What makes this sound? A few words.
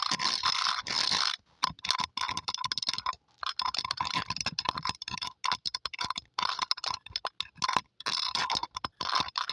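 fingernails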